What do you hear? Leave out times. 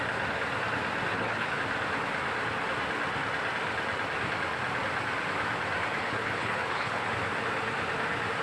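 Steady, even background noise with a faint whir and no distinct events.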